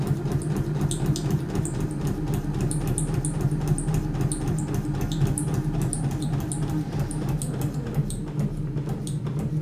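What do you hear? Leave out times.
Electric sewing machine running steadily under the foot pedal, its needle punching through a paper practice sheet: a constant motor hum with a rapid, even ticking of needle strokes.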